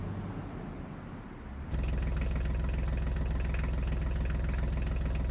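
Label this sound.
truck engine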